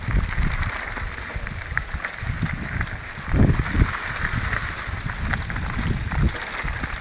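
Mountain bikes rolling along a gravel track: tyres crunching over loose stones, with wind buffeting the microphone in an unsteady rumble.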